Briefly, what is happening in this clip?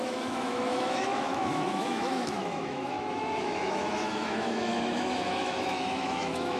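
Dwarf race cars' motorcycle-based engines running together around the dirt oval. Several engine notes overlap, each rising and falling in pitch as the cars pass and accelerate out of the turns.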